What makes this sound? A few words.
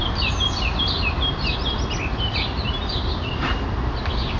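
bird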